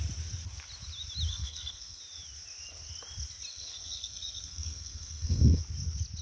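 Insects buzzing steadily in a high, even drone, while a bird repeats a short warbling phrase about every two to three seconds. An uneven low rumble on the microphone comes and goes under them, with a loud bump about five and a half seconds in.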